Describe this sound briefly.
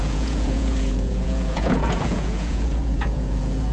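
New Holland Kobelco E50.2 mini excavator's diesel engine and hydraulics working steadily, the pitch rising and falling as the boom and bucket move, with a few knocks as the bucket works the mud and turf.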